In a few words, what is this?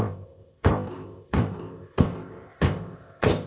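knife on pumpkin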